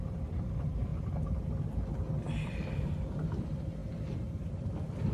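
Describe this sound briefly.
Steady low rumble of a moving vehicle travelling along a road.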